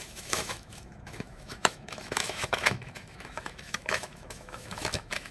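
Rustling and scattered light clicks of packaging being handled while rummaging in a shipping box.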